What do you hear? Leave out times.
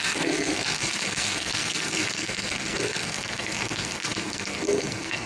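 Buttered bread slices sizzling on a hot flat tawa.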